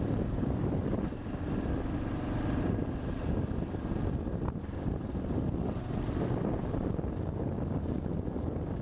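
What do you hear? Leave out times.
Yamaha XT600's single-cylinder four-stroke engine running under way, mixed with heavy wind noise on the microphone.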